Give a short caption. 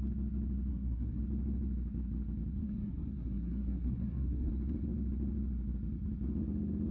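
ATV engine running under the rider.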